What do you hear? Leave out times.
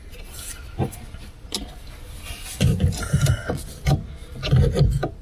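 Hand-work on a tractor's throttle linkage: a few light metallic clicks and several dull bumps as a small spring key clip is worked onto the throttle cable end with needle-nose pliers.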